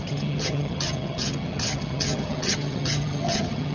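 Onions being sliced with a blade, a short, crisp swish at each stroke in an even rhythm of about two to three strokes a second.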